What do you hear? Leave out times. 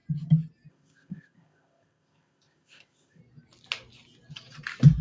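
Scattered clicks, rustles and short scraping noises.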